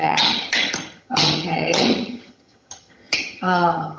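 Tap shoes' metal taps striking a hard floor in a few sharp, unevenly spaced strikes as a tap dancer demonstrates slaps and slap backs.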